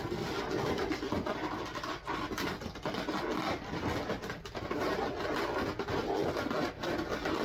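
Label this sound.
balloon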